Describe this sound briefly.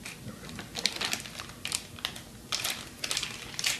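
Plastic M&M's candy bag crinkling as it is handled and tipped to pour peanut butter M&M's into a bowl.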